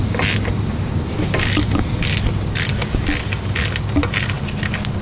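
GearWrench 120XP ratchet on a 10mm socket clicking in short, irregular strokes as a wheel-cylinder mounting bolt is worked loose.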